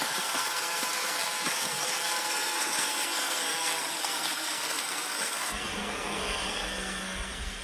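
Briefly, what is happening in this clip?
Traction Hobby KM5 1/8-scale 4WD RC crawler's electric motor and gears whining steadily as it drives on paving.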